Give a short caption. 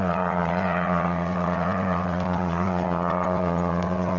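A floatplane's propeller engine drones steadily.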